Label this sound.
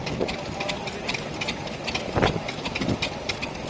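stationary engine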